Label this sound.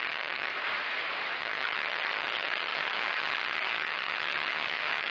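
audience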